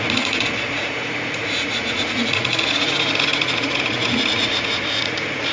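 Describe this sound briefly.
3D printer printing: its stepper motors buzz and whine in wavering tones as the print head moves, over the steady hiss of its cooling fans, with an occasional tick.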